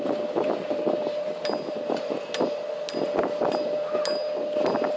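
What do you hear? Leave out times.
Buggy driving along a concrete track: a steady motor whine at one pitch, with frequent sharp rattles and knocks from the vehicle as it rolls over the paving.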